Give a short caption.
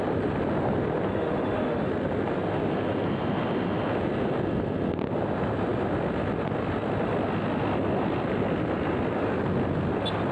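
Wind rushing over the microphone of a moving motorcycle, with engine and road noise under it, loud and steady.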